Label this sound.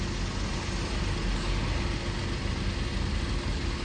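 car engine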